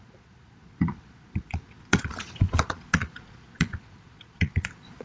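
Computer keyboard typing: faint, irregular key clicks in short runs, starting about half a second in.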